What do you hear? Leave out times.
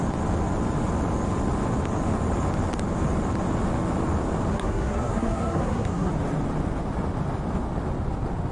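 TVS Apache RR 310's single-cylinder engine running as the motorcycle rides along the highway, with heavy wind noise on the microphone and engine tones slowly rising and falling.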